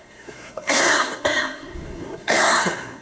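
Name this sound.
cough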